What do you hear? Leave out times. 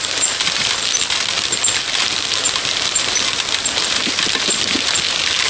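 Mountain bike rolling over a rough gravel dirt road, heard from a handlebar-mounted camera: a steady crunch and rattle of tyres and bike over the loose surface, with many small clicks and knocks.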